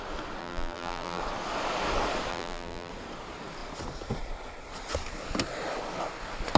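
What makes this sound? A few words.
waves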